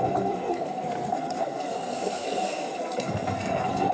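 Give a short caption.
Underwater sound on a scuba dive.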